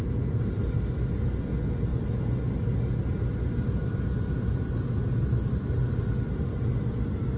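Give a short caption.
Cabin noise of a Boeing 717-200 on final approach: the steady low rumble of its Rolls-Royce BR715 turbofans and airflow.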